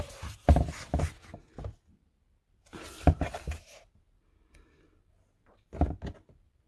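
Glossy pages of an illustrated book being turned: paper rustling and flapping in three bursts, the first the longest.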